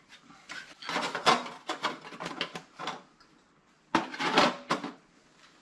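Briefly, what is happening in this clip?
Metal clattering and clinking as a portable steel fire pit and its wire grate are handled and set down on slate.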